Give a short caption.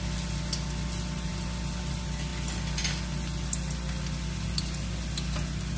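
Wonton-wrapped meatball skewers frying in hot oil in a pan: a steady sizzle with scattered small pops and crackles over a low steady hum.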